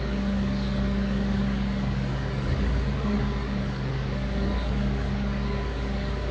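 Mercedes-Benz Arocs garbage truck's diesel engine running steadily at low revs, a constant low hum.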